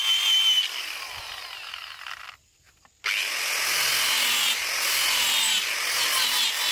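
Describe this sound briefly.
Angle grinder grinding the steel blade of a slaughtering machete.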